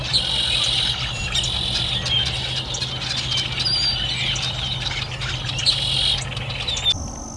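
A flock of red-winged blackbirds calling: many overlapping chirps and short chips, with louder clusters of buzzy calls every second or two. The calls stop about seven seconds in.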